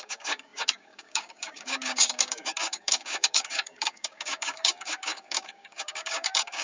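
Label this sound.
hand sanding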